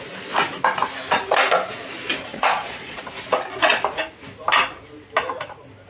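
Borosilicate glass bowls clinking and knocking against each other as the nested bowls are handled, a string of sharp clinks at irregular intervals.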